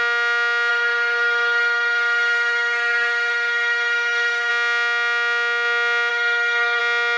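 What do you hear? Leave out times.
ACA Cyclone dual-tone outdoor warning siren, its top lid missing, sounding a loud steady two-note chord at full pitch with no rise or fall.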